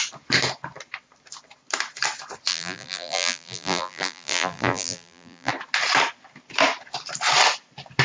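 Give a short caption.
Hockey card box and foil pack being torn open by hand: irregular crackling and crinkling of the wrapper.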